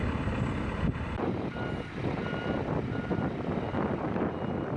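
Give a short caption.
Medium Tactical Vehicle Replacement truck's diesel engine running while its reversing alarm beeps in a steady series.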